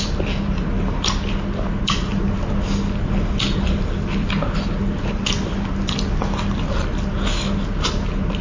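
Chewing and wet mouth sounds of someone eating chicken curry by hand: sharp clicks and smacks at irregular intervals, about one a second, over a steady low hum.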